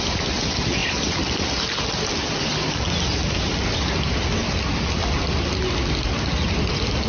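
Steady rain falling on wet stone paving, with scattered faint drip ticks and a low rumble underneath that grows slightly louder about two and a half seconds in.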